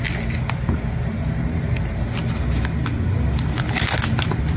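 Plastic snack packet crinkling as it is handled: a few faint rustles and clicks, and one short, louder crinkle about four seconds in.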